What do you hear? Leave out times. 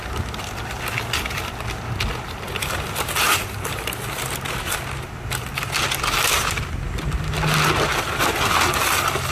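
Packaging being opened and handled.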